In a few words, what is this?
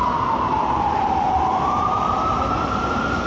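siren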